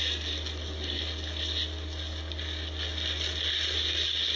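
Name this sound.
birdseed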